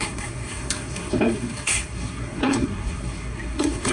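Kitchen knife chopping green onions on a cutting board: about five irregular knocks, the loudest near the middle, over a low steady hum.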